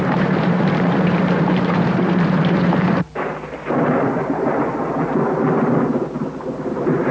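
Heavy rain with a steady low rumble under it; the rumble cuts off abruptly a little under three and a half seconds in while the rain goes on, and a few sharp knocks come near the end.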